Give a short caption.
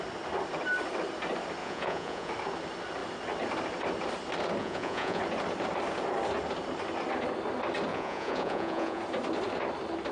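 Kitson & Co 0-6-0T steam tank locomotive under steam, heard from its cab.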